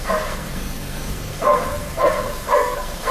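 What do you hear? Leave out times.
A small dog barking faintly in the background.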